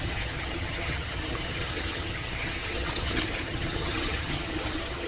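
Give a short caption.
Riding noise picked up by a camera on a moving folding bicycle: wind buffeting the microphone and tyres rumbling on the path, with a steady low hum and a few light clicks.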